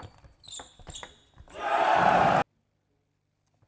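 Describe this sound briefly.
Table tennis rally: the ball clicking sharply off the paddles and the table, with short bright pings.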